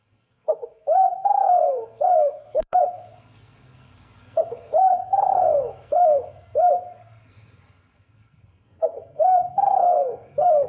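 Spotted dove cooing: three phrases about four seconds apart, each a quick run of rising-and-falling coos. A sharp click near the end of the first phrase.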